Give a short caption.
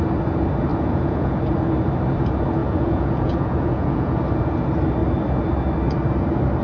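Steady cabin noise of a Boeing 737 MAX 8 in flight: the rush of air over the fuselage and the drone of its CFM LEAP-1B turbofans, with a steady low hum running under it.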